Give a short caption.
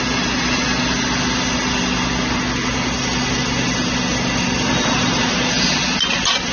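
A CNC sheet-metal corner forming machine running with a steady hum.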